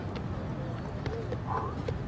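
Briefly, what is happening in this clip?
Open-air training-pitch ambience: a steady low rumble, with short, distant calls from players and a few faint ticks of footfalls and contact.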